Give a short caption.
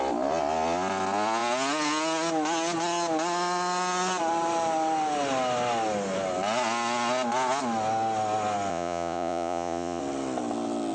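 Dirt bike engine running as the bike is ridden.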